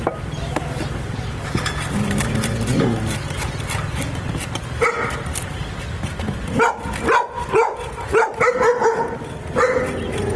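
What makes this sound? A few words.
dog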